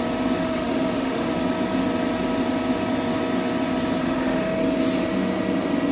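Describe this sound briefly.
Steady hum of a powered-up CNC lathe standing with its spindle at rest, a constant tone running through it.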